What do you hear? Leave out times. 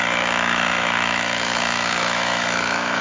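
Hilti brushless cordless impact driver hammering continuously as it drives a 4-inch lag screw into a wooden log with no pilot hole, working steadily under heavy load.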